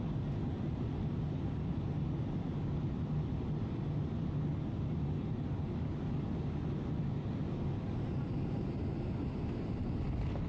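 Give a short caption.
Steady cabin noise of a jet airliner on final approach: engine drone and rushing air with a constant low hum.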